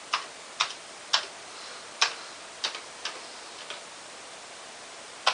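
Eight sharp key clicks at uneven intervals as a password is typed on a Commodore 64 keyboard, the last, about five and a half seconds in, the Enter keystroke that submits it.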